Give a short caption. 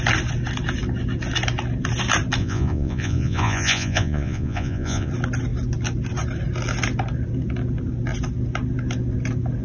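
A sheet of paper being folded and creased by hand: irregular crinkles, scrapes and small taps of paper, over a steady low hum.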